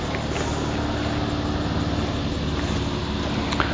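Steady outdoor background noise: a low hum and rumble with a thin steady drone, and a fast, faint high-pitched pulsing throughout. A faint click comes near the end.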